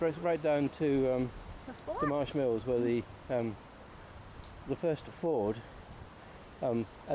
Efford Walk Two: Why Efford is called Efford - Why Efford is called Efford